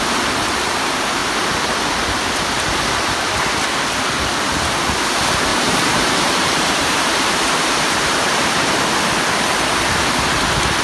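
Small waves washing onto a sandy beach, a steady hiss of surf.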